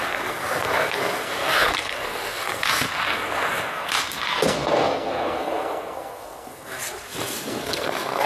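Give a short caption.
Ice skate blades scraping and carving on the ice as a hockey goaltender in full pads moves about the crease.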